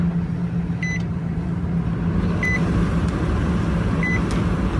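2005 Nissan Armada's 5.6-litre V8 idling steadily just after starting, heard from inside the cabin. A dashboard warning chime beeps three times, about every second and a half.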